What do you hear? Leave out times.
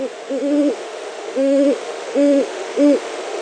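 Owl hooting.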